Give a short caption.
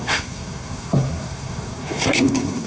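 Food frying with a steady sizzle, broken by about a dozen sharp knocks.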